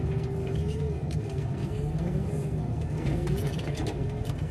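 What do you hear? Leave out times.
Wheel loader's diesel engine running steadily, heard from inside the cab, with a whine that keeps rising and falling as the machine works and a few short knocks.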